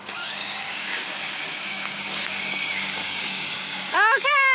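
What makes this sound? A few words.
toy ride-on motor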